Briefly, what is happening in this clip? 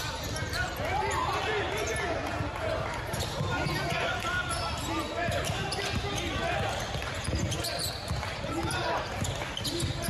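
Basketball being dribbled and bounced on a hardwood court, over a steady background of indistinct shouting and chatter from players and spectators, echoing in a large gym.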